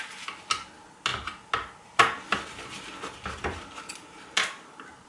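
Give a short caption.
Hand screwdriver turning screws in an electric shower's plastic housing: irregular small clicks and taps of the tool tip and the plastic parts.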